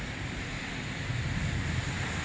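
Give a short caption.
Steady wind and heavy rain of a thunderstorm, with wind buffeting the microphone in a low, uneven rumble.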